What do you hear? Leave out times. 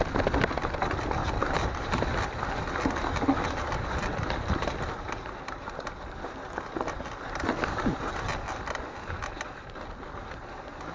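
Mountain bike rolling over a rough trail.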